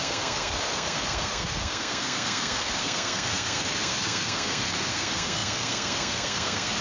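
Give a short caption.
Steady rush of a shallow mountain stream and small waterfalls cascading over rocks.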